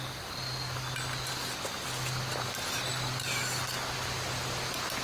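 Scattered small clicks and clinks of a metal spoon working in a small metal camp cup, over a faint steady background hum.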